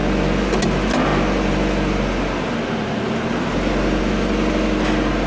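Mazda Miata's four-cylinder engine idling steadily in first gear while the newly replaced clutch is let up to test where it engages, with two sharp clicks about a second in.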